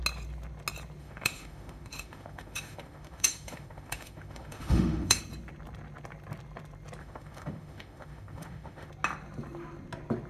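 Metal ladle clinking and scraping against a ceramic plate and an aluminium pot as chopped greens are pushed off into boiling porridge and stirred in. Sharp, irregular clinks, busiest in the first half, with a longer scrape about four and a half seconds in.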